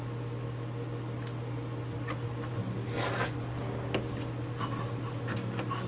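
Hands handling a cable and its plastic cable-chain fitting at a CNC router's stepper motor: scattered small clicks and a brief rustle about three seconds in, over a steady low hum.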